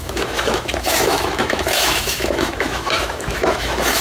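Cardboard-and-plastic blister packaging of a Crayola Washable Kids' Paint Palette crinkling and rustling in irregular bursts as it is pulled open by hand, with one sharp snap about two-thirds of the way through.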